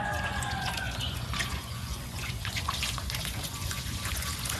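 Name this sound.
rooster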